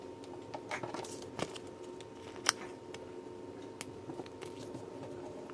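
A Dorco 60-degree 9 mm snap-off cutter blade, held bare in the fingers, scoring automotive PPF film on a cutting mat. This is a half-cut through the film's face and not its backing. A brief scratchy cutting sound comes about half a second in, followed by a few light clicks and taps as the blade and film are handled, over a faint steady hum.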